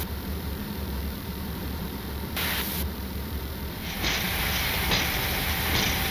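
Steady low hum inside an airliner cockpit. A little over three and a half seconds in it gives way to the louder, rushing noise of a Boeing 777-300ER's engines and wheels at the start of its takeoff roll, with a few faint thumps.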